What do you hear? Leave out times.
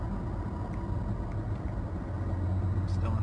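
Steady low drone of a Toyota Tacoma's 3.5L V6 and road noise heard inside the cab at about 40 mph.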